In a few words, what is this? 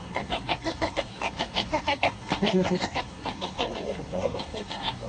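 bird chicks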